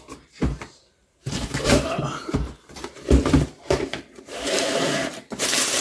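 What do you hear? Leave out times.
Tissue paper crinkling and cardboard shoeboxes rustling as sneakers are unpacked, with a few sharp knocks of boxes and lids being handled.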